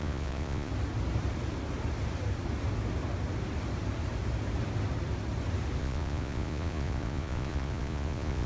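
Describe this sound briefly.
River in violent flood: fast, churning brown floodwater rushing over its banks with a steady, unbroken rushing noise.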